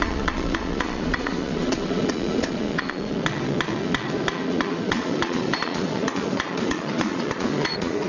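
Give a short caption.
Hand hammer forging a red-hot railroad-spike blade on a steel anvil.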